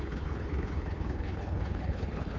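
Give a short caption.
New Holland 5630 tractor's diesel engine idling steadily while stationary.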